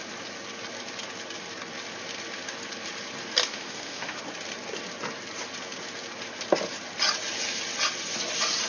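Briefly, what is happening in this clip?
Glass noodles and scrambled egg stir-frying in a hot wok, with the metal spatula scraping and clinking against the pan now and then.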